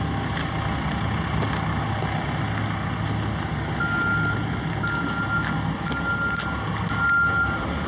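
2002 Chevrolet Silverado 1500's 4.3-litre V6 idling steadily. About four seconds in, a vehicle's backup alarm starts beeping about once a second and becomes the loudest sound.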